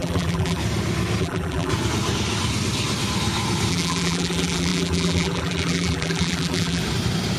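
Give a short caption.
Norfolk Southern freight train passing close at speed: the diesel locomotives' engines running loud and steady, with the wheels of the train rolling on the rails.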